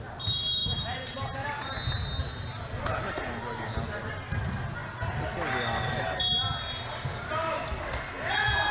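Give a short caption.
Indoor volleyball play in a large echoing sports hall.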